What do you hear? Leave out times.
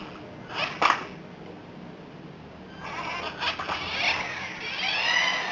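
Tiny electric motor and gearbox of a 1/32-scale Mitsuwa RC mini monster truck whining as it drives, the pitch rising and falling as it speeds up and slows.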